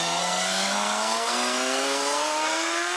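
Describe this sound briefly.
Suzuki GSX-R750 inline-four with a Yoshimura R-11 slip-on exhaust at racing speed: the revs climb hard and fall away under braking again and again.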